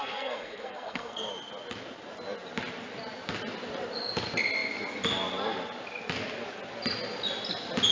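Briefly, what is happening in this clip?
Basketball being played on a hardwood gym floor: a ball bouncing and sneakers squeaking in short high chirps.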